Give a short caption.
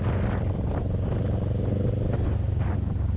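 A large motorcycle's engine running while on the move, with a rush of wind noise.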